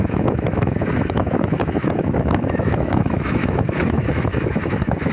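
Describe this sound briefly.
Loud, steady wind buffeting the microphone of a moving vehicle, mixed with the vehicle's road noise.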